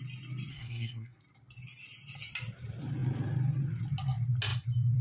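A spoon clinking and scraping inside a glass, stirring cornflour and water into a slurry for thickening the gravy. It comes in two spells, followed by a few sharp clicks, over a steady low hum.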